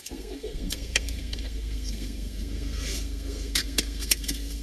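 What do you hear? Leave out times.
Heard from inside the car cabin: a few scattered clicks.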